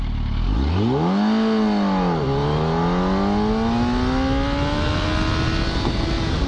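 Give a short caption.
Onboard sound of a 2006 Yamaha R1's inline-four engine with GYTR slip-on exhausts accelerating hard: after a low rumble.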